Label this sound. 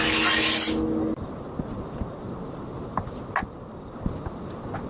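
frying food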